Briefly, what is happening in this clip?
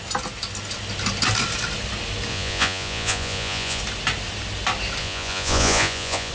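Budgerigars busy on a wooden play stand: many irregular small clicks and taps of beaks and claws on seed, wooden perches and a metal tray, over a steady low hum.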